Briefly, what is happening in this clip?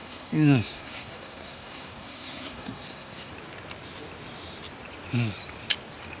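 Steady high-pitched evening insect chorus.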